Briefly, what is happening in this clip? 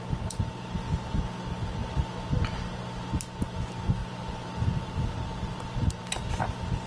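Small scissors snipping a hardened embossing-powder (UTEE) casting, a few sharp clicks, over soft handling knocks of a silicone mold and fingers. A steady low hum with a thin high whine runs underneath.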